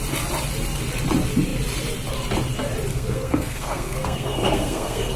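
Spatula stirring and scraping vegetables and sauce around a nonstick frying pan, with a steady low sizzle as the Manchurian sauce is sautéed. The stirring strokes come about twice a second.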